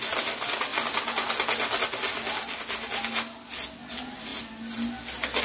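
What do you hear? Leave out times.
Boar-bristle shaving brush (Omega 11775) being worked briskly over a wet, bearded face, whipping shaving cream into lather: a faint, continuous scratchy rubbing made of many quick strokes.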